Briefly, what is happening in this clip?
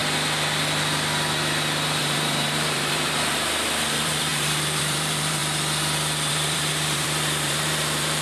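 Wood-Mizer LT40 hydraulic band sawmill running steadily at an even pitch.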